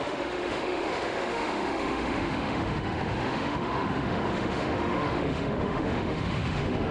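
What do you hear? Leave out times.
Kasinski Comet GTR 650 V-twin engine idling at a stop.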